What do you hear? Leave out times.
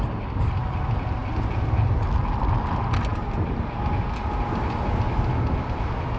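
City street traffic heard from a moving bicycle.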